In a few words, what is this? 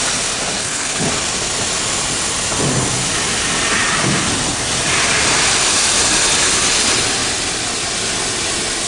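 steam locomotive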